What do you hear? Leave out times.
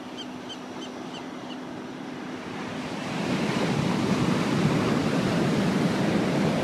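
A large box truck passes on the road above the beach.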